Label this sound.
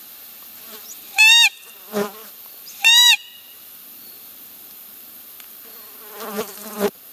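deer call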